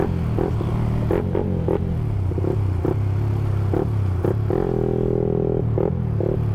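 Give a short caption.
Bored-up 170 cc Yamaha MX King single-cylinder four-stroke engine running as the bike is ridden, heard over wind noise on the helmet microphone.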